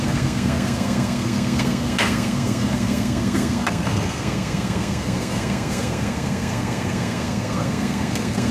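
Steady machine hum with a few sharp clicks or knocks, three in the first half.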